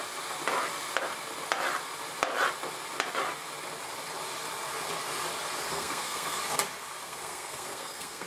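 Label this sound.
spoon stirring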